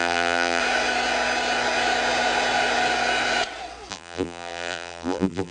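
Craft heat gun blowing hot air at a steady pitch to dry alcohol-marker ink on a tile. It cuts off suddenly a little under three and a half seconds in, followed by a couple of light knocks.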